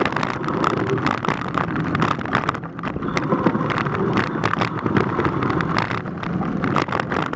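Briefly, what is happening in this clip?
Mountain bike with knobby tyres riding down a dirt singletrack: tyre noise on dirt and gravel with continual rattling and clatter of the bike over bumps.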